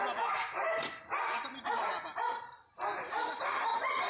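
A dog barking and yapping repeatedly in quick runs, with a short break about two and a half seconds in.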